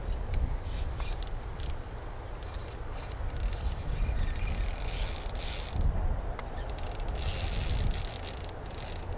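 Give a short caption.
Baitcasting reel working as a hooked smallmouth bass is fought: gear and drag clicking.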